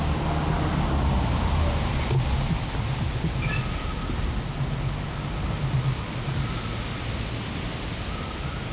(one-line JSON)
{"title": "Ulriks, Copenhagen, Denmark - Wind on groove of reeds", "date": "2012-07-09 12:50:00", "description": "Zoom h2n placed in a groove of reeds, close to a small wooden jetty in front of Frederiks Bastions, Copenhagen. Strong wind, windjammer.", "latitude": "55.68", "longitude": "12.61", "altitude": "6", "timezone": "Europe/Copenhagen"}